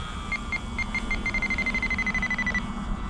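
RC radio transmitter beeping: about five separate beeps about half a second in, then a fast run of short beeps for over a second, the pitch falling slightly. This is typical of the trim switch being clicked and then held while the model is trimmed in flight. The faint, steady drone of the model plane's electric motor runs underneath.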